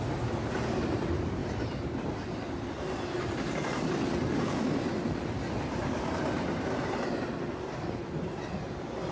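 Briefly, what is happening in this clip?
Double-stack intermodal freight train's well cars rolling past at close range: a steady rumble of steel wheels on rail with a rhythmic clickety-clack as the wheels cross rail joints.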